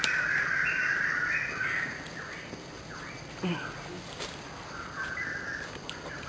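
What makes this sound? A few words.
bird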